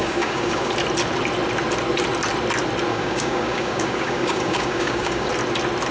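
Chicken stock pouring from a carton in a steady trickle into a metal roasting pan that already holds pan juices, with scattered small splashing ticks.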